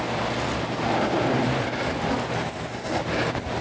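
Steady rustling, scraping noise from a lecturer's movements while he writes on a whiteboard, with no voice in it.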